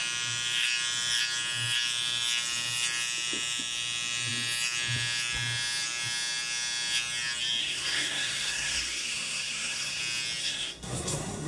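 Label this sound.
electric trimmer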